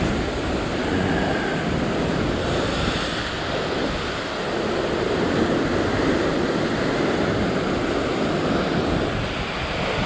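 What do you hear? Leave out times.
Ocean surf breaking and washing over a rock shelf in a steady rush, with wind buffeting the microphone.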